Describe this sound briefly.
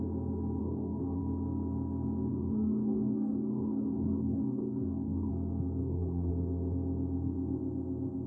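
Gong played continuously, a steady, layered wash of many overlapping low tones with no single strike standing out.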